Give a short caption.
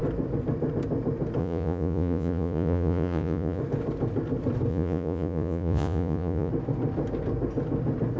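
Passenger train running noise heard inside a sleeper car: a steady low rumble with occasional sharp clicks from the wheels and car.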